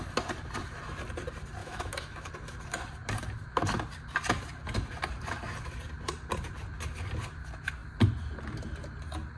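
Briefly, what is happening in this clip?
Light clicks, taps and scrapes of a pocket knife and its cardboard and plastic packaging being handled on a workbench mat, with a few sharper knocks scattered through, over a low steady hum.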